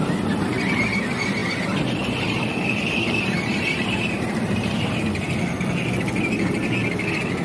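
Kiddie amusement-park train running along its track: a steady rumble with a continuous high squeal that wavers in pitch.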